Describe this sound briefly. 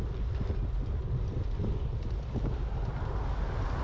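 Wind buffeting a GoPro's microphone while cycling: a steady low rumble with scattered clicks and rattles.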